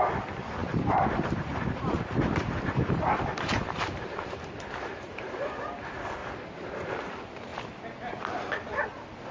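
A dog barking, several short separate barks spaced out, most of them in the first half, with footsteps underneath.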